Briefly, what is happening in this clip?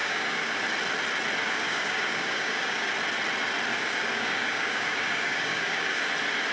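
Metal lathe cutting a cast iron part: a steady hiss of the tool facing the spinning workpiece.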